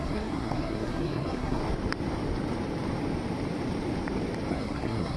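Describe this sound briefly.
Strong monsoon wind buffeting the microphone, with rain and breaking surf.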